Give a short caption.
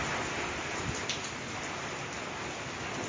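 Rain falling steadily, with single drops ticking sharply close by.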